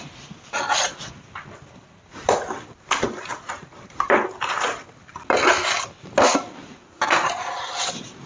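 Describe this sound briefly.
Steel plastering trowel and spatula scraping against each other and across wet gypsum plaster as it is loaded and spread on a window reveal. The sound is a string of irregular short scrapes and metallic clicks.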